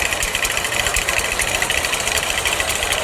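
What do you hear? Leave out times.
KitchenAid tilt-head stand mixer running steadily with a fast rattle, its beater creaming room-temperature butter in the steel bowl.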